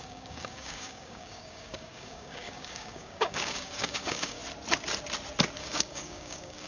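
A freshly caught catfish flopping and slapping on grass and a plastic bag as it is unhooked. The result is a quick, irregular run of slaps and rustles lasting about three seconds, starting around the middle.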